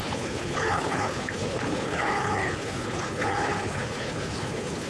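Street cats meowing around a mating pair: three short calls, each dropping slightly in pitch, about a second and a quarter apart.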